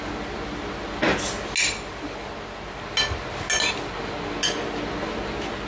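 A metal spoon clinking and scraping against a ceramic plate while scooping fried rice. There are about six sharp clinks, the loudest about one and a half seconds in.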